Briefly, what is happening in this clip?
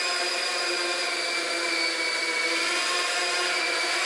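Small quadcopter drone flying, its motors and propellers giving a steady multi-toned whine that wavers slightly in pitch.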